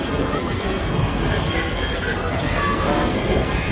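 City street noise at a busy scene: a loud, steady low rumble of traffic or engines, with people talking in the background.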